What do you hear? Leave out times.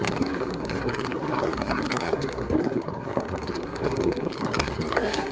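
Bicycle tyres crunching over a gravel road, with constant small rattles and clicks from the bike and a steady hum.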